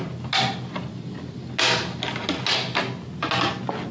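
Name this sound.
scissors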